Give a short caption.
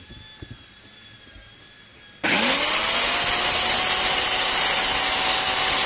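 Handheld electric wood router running at full speed with a steady high whine.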